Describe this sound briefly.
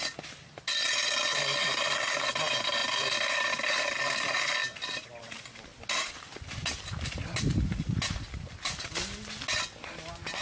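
Footsteps and stick taps on a dirt path.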